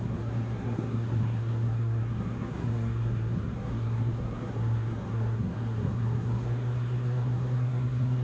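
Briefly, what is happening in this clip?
Twin Otter DHC-6-300 cabin drone from its two turboprop engines and propellers in cruise, a steady low hum over rushing noise.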